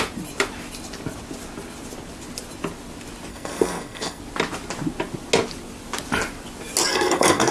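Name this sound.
plastic housing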